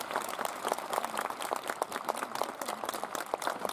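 Many hands clapping in scattered applause from a group of players and onlookers, the follow-on to an ippon-jime ceremonial closing clap. A sharp clap right at the start is the loudest moment.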